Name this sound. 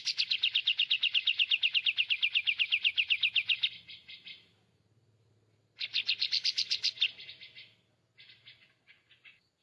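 bulbul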